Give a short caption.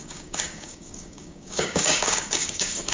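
Tarot cards being handled: irregular rustling, sliding and light tapping of the cards in short bursts, with quiet gaps between.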